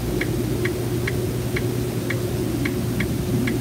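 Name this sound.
phone keyboard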